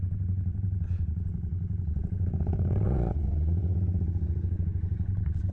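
Can-Am ATV engine running, revved up twice, about two and a half seconds in and again near the end, while the quad is stuck deep in snow and the rider works to free it.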